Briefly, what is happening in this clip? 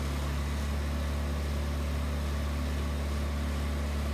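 Vermeer D16x20 Series II horizontal directional drill's diesel engine running steadily.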